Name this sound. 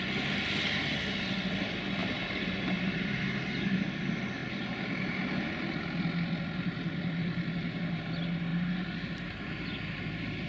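diesel locomotive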